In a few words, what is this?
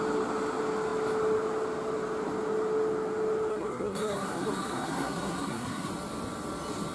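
electric train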